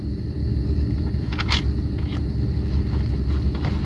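Steady low hum and rumble inside a car's cabin, with one short click about halfway through.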